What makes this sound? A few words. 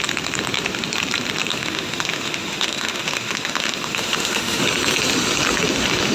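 ocean surf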